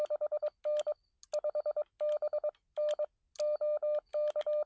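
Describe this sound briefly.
Morse code sidetone from a Xiegu X6100 transceiver: a steady mid-pitched beep keyed on and off in dots and dashes as the operator sends with his key. Between runs of sending.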